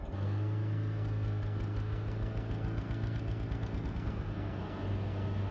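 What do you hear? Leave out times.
Eicher 242 tractor and Tata Sumo Gold diesel engines running hard under load as the two vehicles pull against each other: a loud, steady low drone with a fast regular pulse.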